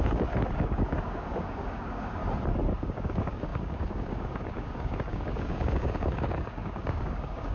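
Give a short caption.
Wind buffeting the microphone.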